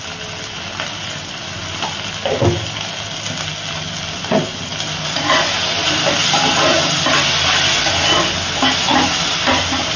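Spice paste with onion, tomato and peas frying and sizzling in oil in a pot while a metal spatula stirs and scrapes through it, the masala being sautéed. The spatula knocks against the pot a few times, and the sizzle grows louder about five and a half seconds in.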